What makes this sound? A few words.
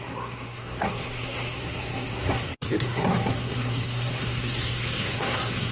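frying pan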